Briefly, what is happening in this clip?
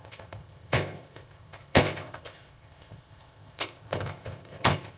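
Plastic interior trim panel of a Chevy SUV's liftgate being worked loose by hand: an irregular string of sharp snaps and clicks as its retaining clips pop and the plastic knocks.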